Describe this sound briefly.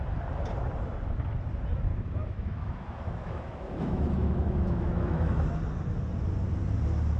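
Wind buffeting the microphone of a roof-mounted camera on a moving car, over the steady noise of city street traffic.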